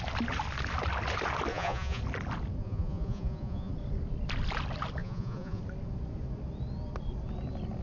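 Water sloshing and splashing, busy for about the first two and a half seconds, with one more brief splash a little before halfway. After that there is only a low steady background with a few faint, short high chirps.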